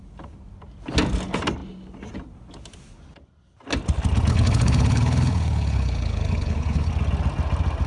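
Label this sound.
motorcycle engine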